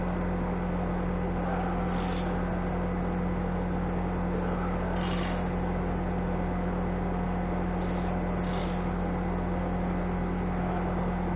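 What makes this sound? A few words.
machine hum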